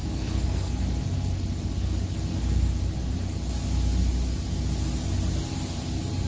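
An engine running at a steady speed: a low, unchanging drone with a light hiss above it.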